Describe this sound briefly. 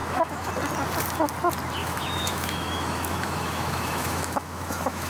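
Hens clucking as they forage on a compost pile.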